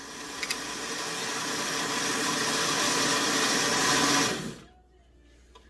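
Kitchen-Art countertop blender running, blending chopped vegetables into a green smoothie; it grows steadily louder for about four seconds, then stops suddenly near the end.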